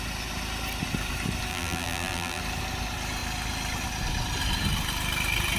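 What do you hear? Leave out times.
Ford tractor's diesel engine running steadily as it drags a suhaga leveller through a flooded paddy field.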